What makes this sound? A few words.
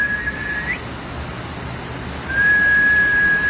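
whistling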